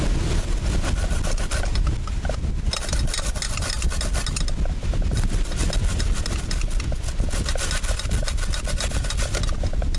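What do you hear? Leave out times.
Coconut flesh being grated by hand on a metal box grater: quick, rhythmic rasping strokes in runs, with a few brief pauses.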